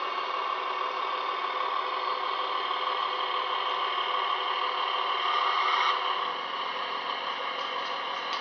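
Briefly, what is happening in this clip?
Diesel engine sound of a model DB class 211 (V 100) diesel-hydraulic locomotive, played by its sound decoder through a small loudspeaker and running steadily, with little deep bass.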